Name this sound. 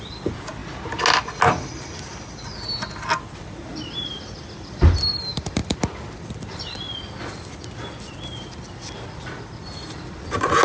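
electric motor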